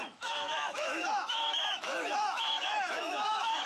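A crowd of mikoshi bearers shouting a chant together as they carry the portable shrine, many voices overlapping without a break.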